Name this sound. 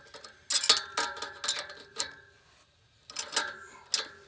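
radiator valve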